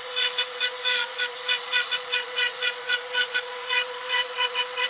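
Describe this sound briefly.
Handheld high-speed rotary tool running with a steady high whine while its small bit grinds engraved lines into a stone slab.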